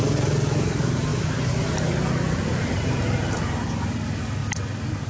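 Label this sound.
background noise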